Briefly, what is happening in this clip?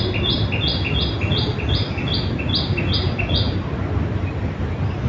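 A bird calling.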